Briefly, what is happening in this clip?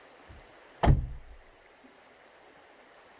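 Creek running steadily over rocks.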